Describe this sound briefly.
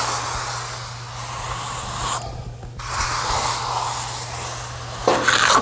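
Hand trowel scraping across freshly spread trowel-grade urethane concrete in long, gritty smoothing strokes with short pauses between them.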